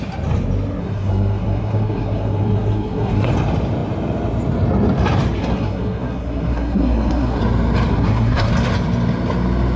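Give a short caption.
Backhoe loader's diesel engine working as the machine drives and pushes soil with its front bucket.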